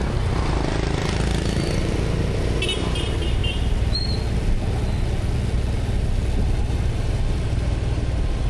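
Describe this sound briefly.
Motorbike engine running steadily at riding speed.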